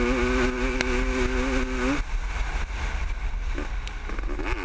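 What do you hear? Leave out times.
1996 Honda CR500's single-cylinder two-stroke engine revving hard under race load.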